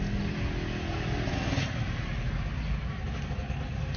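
Steady low rumble of a motor vehicle engine, with a faint engine drone that fades out about one and a half seconds in. A single short tick comes near the middle.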